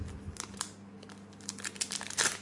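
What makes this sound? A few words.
foil wrapper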